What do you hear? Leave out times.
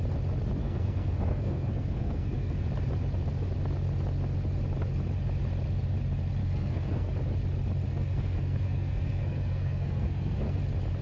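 Single-engine Cessna 177B Cardinal's four-cylinder Lycoming engine and propeller running steadily at low power while the plane rolls along the runway. A low, even engine drone is heard under a rush of air.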